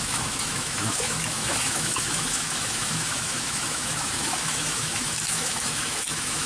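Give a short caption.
Spring water trickling steadily down a mossy rock face.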